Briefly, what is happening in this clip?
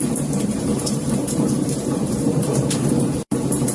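Wood fire of burning logs, with a steady low rush of flame and frequent sharp crackles and pops.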